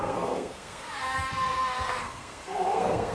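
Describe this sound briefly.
Steller sea lion mother and her newborn pup calling back and forth.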